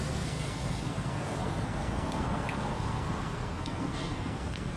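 Steady road traffic noise from cars and motorcycles passing along the street, a low continuous rumble with a few faint clicks.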